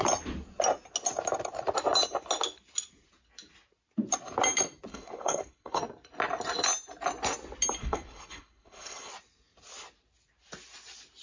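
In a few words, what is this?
metal tools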